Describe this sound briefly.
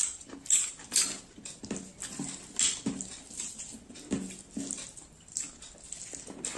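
Close-miked wet eating sounds of rice and chicken curry eaten by hand.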